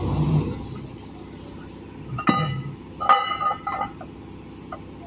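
Steel camshaft with its timing gear being handled at a truck engine block: a scraping rustle at first, then several sharp metallic clinks that ring briefly as metal parts knock together.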